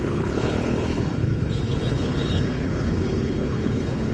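Motorbike and scooter traffic: small engines running and passing close by in a steady low rumble, heard from a motorbike in the traffic, with an engine rising in pitch near the end.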